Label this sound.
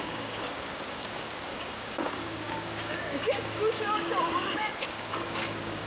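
wiffle ball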